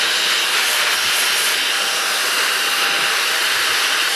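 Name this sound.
blow gun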